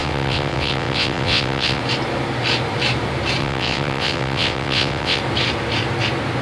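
Ever Ready lather-catcher safety razor scraping through lathered stubble under the chin against the grain, in short quick strokes of about three a second.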